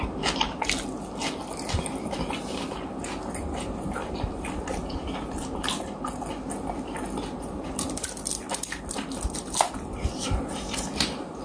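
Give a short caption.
Close-miked eating sounds: chewing and mouth noises over a mouthful of rice, with scattered sharp clicks of a spoon scooping food from the plate.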